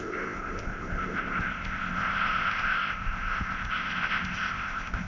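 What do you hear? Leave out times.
Snowboard sliding over tracked, packed snow.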